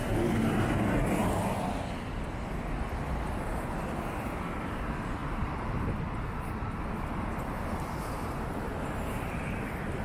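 City street traffic on a wet road. A trolleybus passes close by, louder for the first couple of seconds, then a steady hiss of traffic carries on.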